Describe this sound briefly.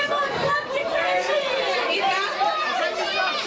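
Many voices talking over one another in a large hall: a group chattering and calling out at once.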